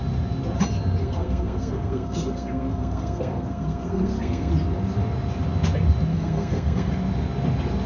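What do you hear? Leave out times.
Inside a Wright GB Kite Hydroliner hydrogen fuel-cell electric double-decker bus on the move: a steady low rumble of road and body noise with scattered rattles. Over it runs a thin drive whine that holds steady and now and then rises or falls in pitch as the bus changes speed.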